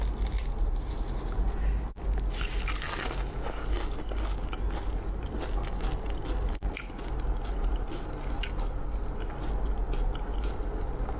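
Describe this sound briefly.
Close-miked crunching bites and chewing of crispy fried food over a steady low hum.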